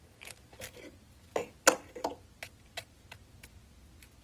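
Small plastic toy horse figurines tapping and clicking on a hard surface as they are hopped along by hand: about ten light, irregular clicks, the loudest about two seconds in, growing sparser and fainter toward the end.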